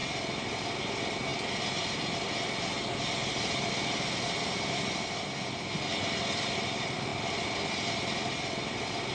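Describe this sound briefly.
Steady hum of small engines from motorbike traffic and construction machinery, with no break or change in pitch.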